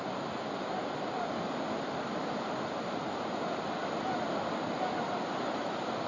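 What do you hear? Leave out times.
Whitewater rapids of a large river rushing in a steady, unbroken noise.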